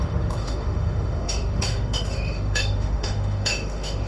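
Metal spoons and forks clinking and tapping against ceramic plates while eating: about six sharp, ringing clinks, starting about one and a half seconds in.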